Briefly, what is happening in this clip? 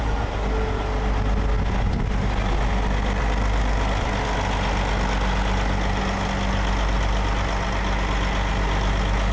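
Challenger MT965 articulated tractor's Cat diesel engine running steadily at low speed as the tractor creeps onto a lowboy trailer.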